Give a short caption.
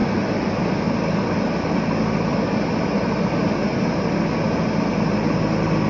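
Diesel engine of a JCB 3DX backhoe loader running steadily while the backhoe arm digs into a hillside.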